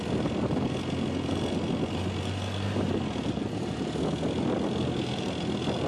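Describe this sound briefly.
Side-by-side utility vehicle's engine running as it drives, with a broad rushing noise under it.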